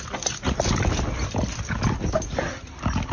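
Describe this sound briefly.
Dog scuffling and pawing at close range: irregular thumps and rustling with a few short dog noises.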